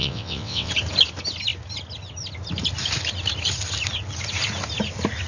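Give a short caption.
Bantam chicks peeping, a long run of short, high-pitched peeps repeated many times over a steady low hum, with a few scattered knocks.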